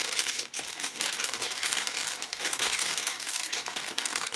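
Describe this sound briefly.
Clear plastic bag of cereal crinkling and crackling as it is handled and its open neck gathered up to take a 3D-printed bag lid. The rustling is continuous, made of many small crackles.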